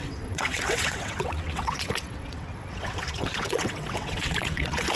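Hands rummaging through stones and geodes in a shallow creek bed: water sloshing, with about ten sharp knocks of rock against rock scattered through.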